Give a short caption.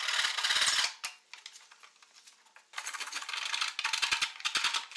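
Hand tools shaving and scraping the cedar strips of a canoe hull.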